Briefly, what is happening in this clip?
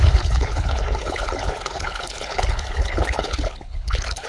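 Water trickling steadily from a bamboo pipe into a plastic basin, with the slosh and splash of clothes being scrubbed by hand in soapy water.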